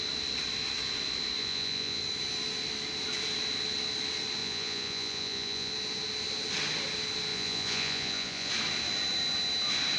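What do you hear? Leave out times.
A 1300 mm hot foil slitter-rewinder running at speed, with foil strips feeding over its rollers. It makes a steady, continuous machine noise with a constant high-pitched whine over it.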